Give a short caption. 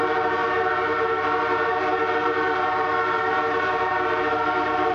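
Nathan AirChime J3 snowplow train horn on an approaching locomotive, sounding a chord of several notes in long blasts with brief dips.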